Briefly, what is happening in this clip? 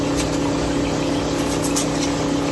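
A steady motor hum with several fixed tones runs throughout, over a scattering of light clicks and taps as an onion is sliced by hand with a knife and the pieces drop into a glass baking dish.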